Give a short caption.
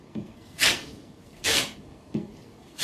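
Flat trowel scraping over waterproofing membrane pressed into mortar in a wall corner.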